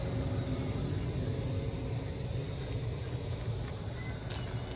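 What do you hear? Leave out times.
A train running with a steady low rumble and rolling noise.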